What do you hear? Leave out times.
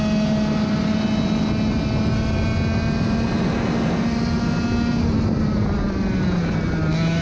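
Racing kart engine at full racing speed, heard from on board with wind rushing over the microphone.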